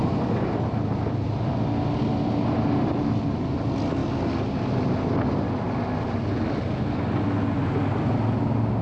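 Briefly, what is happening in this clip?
Off-road UTV's engine running steadily while driving, with a continuous rush of wind noise.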